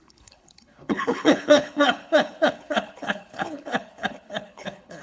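A person laughing hard in quick, rhythmic bursts of about four a second, starting about half a second in.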